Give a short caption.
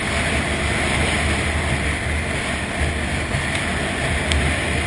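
ATV engine running steadily while riding along a dirt trail, with wind rushing over the microphone.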